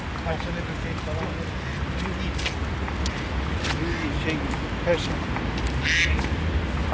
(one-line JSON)
{"title": "Osloer/Stockholmer Straße, Berlin, Deutschland - Osloer/Stockholmer Straße, Berlin - heavy traffic, passers-by", "date": "2012-10-13 14:39:00", "description": "Osloer/Stockholmer Straße, Berlin - heavy traffic, passers-by.\n[I used the Hi-MD-recorder Sony MZ-NH900 with external microphone Beyerdynamic MCE 82]", "latitude": "52.56", "longitude": "13.38", "altitude": "43", "timezone": "Europe/Berlin"}